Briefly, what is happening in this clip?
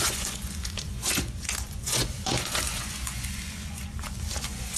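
Thick slime mixed with foam beads being poked, kneaded and stretched by hand, giving many irregular sharp pops, clicks and crackles over a faint low hum.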